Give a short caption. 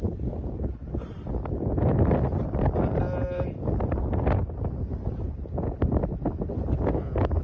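Strong wind buffeting the microphone, a dense low rumble that swells and drops.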